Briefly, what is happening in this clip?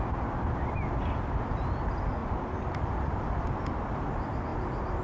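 Open-air ambience: small birds chirping over a steady rushing noise, with a few faint high clicks.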